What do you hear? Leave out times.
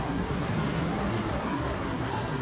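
Steady hum of distant road traffic and town background.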